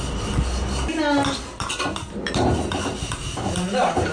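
Metal spoons clinking and scraping against bowls while eating, a scatter of short sharp clicks.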